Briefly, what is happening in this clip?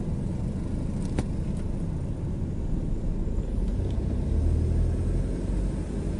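A low, steady engine-like rumble.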